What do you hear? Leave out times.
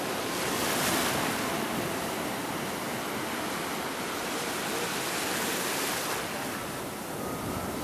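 Ocean surf breaking and washing through the shallows: a steady rushing wash that swells louder now and then as bigger waves come in.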